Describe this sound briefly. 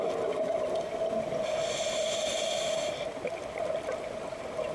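Scuba regulator breathing heard underwater: a short hissing inhale through the regulator.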